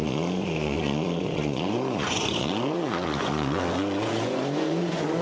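Toyota Celica GT-Four ST205 rally car's 2-litre turbocharged four-cylinder engine being revved, its pitch rising and falling in quick blips around the middle, then climbing again near the end.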